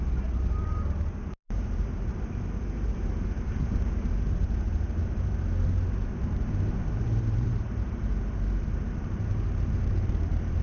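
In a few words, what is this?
excavator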